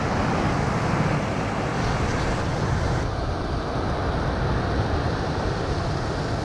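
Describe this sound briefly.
Computer playback from Finale notation software of a piece's final held sound: a steady, pitchless rushing noise with no clear notes.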